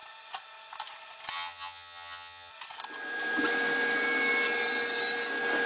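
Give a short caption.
Scattered light clicks and knocks of wooden trim pieces being handled and fitted.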